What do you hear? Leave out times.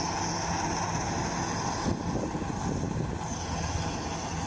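Kubota DC-93 rice combine harvester running under load as it cuts and threshes rice.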